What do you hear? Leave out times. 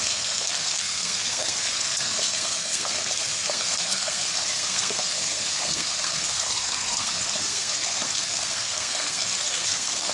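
Shallow stream water trickling and running over stones, a steady hiss.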